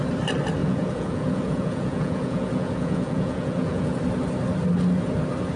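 A Kato crane's diesel engine idling with a steady drone.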